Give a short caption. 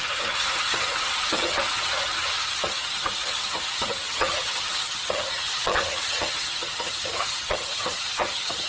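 Onion, garlic and tomato sauce sizzling steadily in a frying pan, with white balsamic vinegar just added.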